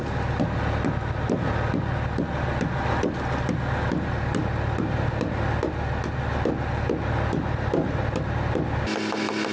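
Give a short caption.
Ice on a boat's deck being chipped with a hand tool.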